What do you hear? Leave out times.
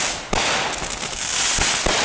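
Fireworks going off one after another: bangs and crackling follow in quick succession.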